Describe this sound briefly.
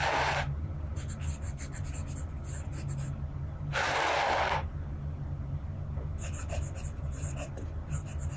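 Fountain pen with a double broad nib writing cursive on paper: faint, intermittent scratching of the nib as the strokes are made.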